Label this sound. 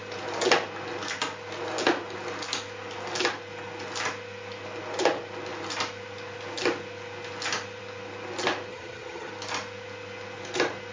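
toy mechanism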